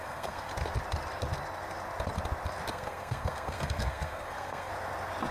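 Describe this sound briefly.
Computer keyboard typing: short runs of quick keystrokes with pauses between them.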